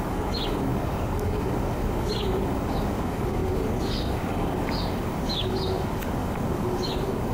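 A small bird chirping: short, high calls repeated about once a second, some in quick pairs, over a steady low hiss.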